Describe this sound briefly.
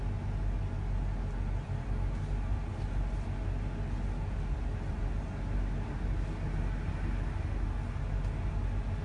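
Steady low rumbling hum of running machinery that holds unchanged throughout, with faint steady tones above it.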